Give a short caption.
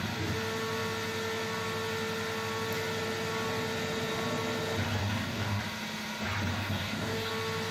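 Denford Cyclone CNC lathe boring out a hole in 6082-T6 aluminium with a boring bar, cutting dry: the roughing-out and finish-boring of the bore. Steady spindle and cutting noise with a steady whine that drops out and comes back a few times.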